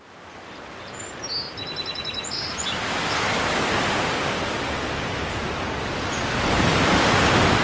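Outdoor nature ambience fading in from silence: a steady rushing hiss. A small bird sings a rapid trill of high repeated notes and a few short high calls between about a half and two and a half seconds in. The hiss swells a little near the end.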